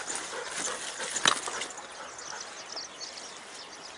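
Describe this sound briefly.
Footsteps and rustling through dry scrub and brush, with irregular crackles and a few sharper knocks.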